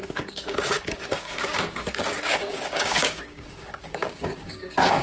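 Cardboard blaster box of NBA Hoops Premium Stock being opened and its foil card packs slid out: scattered scraping and rustling of cardboard and foil wrappers, with a louder knock and crinkle about five seconds in.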